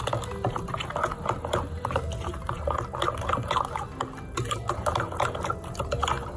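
Metal spoon stirring thick flour batter in a glass bowl: wet squelching with irregular clicks and scrapes of the spoon against the glass.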